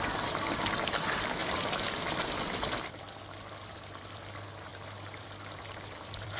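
Food frying with a dense crackling sizzle. About two and a half seconds in, it gives way abruptly to a quieter sizzle over a steady low hum.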